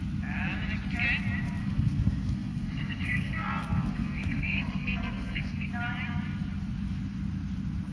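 High-pitched voices talking at a distance, the words unclear, in two stretches: one about half a second in and one from about three to nearly six and a half seconds in. Under them runs a steady low rumble.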